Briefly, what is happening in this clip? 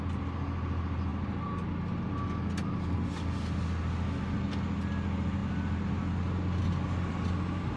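Engine of a large truck heard from inside the cab while driving, a steady low running note that rises and falls a few times as the engine speed changes.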